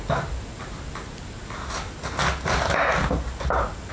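Heavy kitchen knife cutting the hard core out of half a white cabbage: several short cutting and scraping sounds and knocks, the sharpest about three seconds in.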